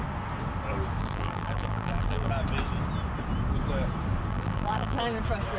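Background chatter of people talking, with a steady low rumble underneath. The voices grow busier near the end.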